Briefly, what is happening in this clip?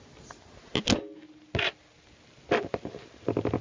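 Handling noise from the camera: a series of sharp knocks and clicks, some in quick clusters.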